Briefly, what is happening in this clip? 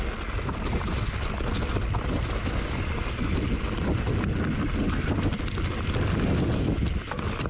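Bike descending a rough trail at speed: wind rushing over the on-board microphone, with the tyres and bike rattling and knocking over the ground throughout.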